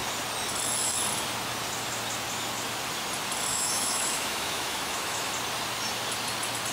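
Fishing reel being wound in short, high-pitched whirring bursts with fine ticks, three times.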